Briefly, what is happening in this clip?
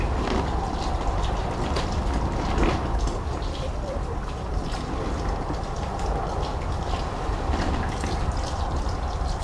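Nutrient solution poured from a plastic jug into fabric potato grow bags: a steady trickle of liquid.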